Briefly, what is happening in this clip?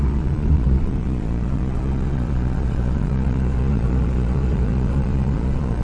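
Ram 3500's 5.9-litre Cummins turbo-diesel inline-six idling steadily, heard from inside the cab.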